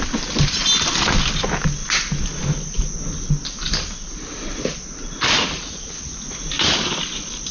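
Insects chirring in a steady, high, even buzz. Scattered snaps and rustles of footsteps in dry brush are heard over it, busiest in the first two seconds, with two louder swishes about five and a half and seven seconds in.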